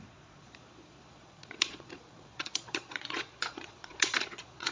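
Plastic packet of cornstarch crinkling as it is squeezed and shaken over a mixing bowl: an irregular run of soft clicks and crackles starting almost two seconds in.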